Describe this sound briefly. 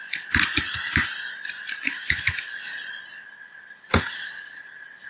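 Computer keyboard being typed on: irregular key clicks in short runs, with a few louder strikes, over a faint steady high whine.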